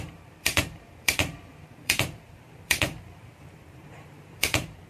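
Homemade spot welder's timer-driven relay clicking, seven sharp double clicks: each pulls in and releases about a tenth of a second later, the 0.12-second weld pulse cutting off.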